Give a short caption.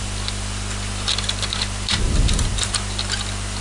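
Scattered small plastic clicks and taps from handling a plastic flower loom and its needle while fitting the needle back into place.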